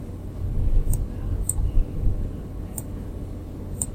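A few faint, sharp computer mouse clicks, spaced about a second apart, over quiet room noise.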